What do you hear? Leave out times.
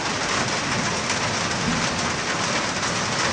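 Heavy rain falling: a steady, even hiss.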